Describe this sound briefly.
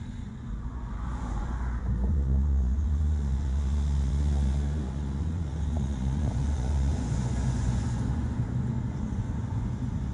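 Car driving, heard from inside the cabin: a steady low rumble of engine and tyres.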